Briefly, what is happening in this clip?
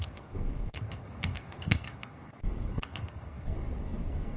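Computer keyboard typing: keystrokes in short, irregular runs, faint, as a terminal command is entered. A low rumble comes and goes underneath.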